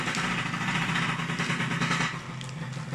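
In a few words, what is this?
engine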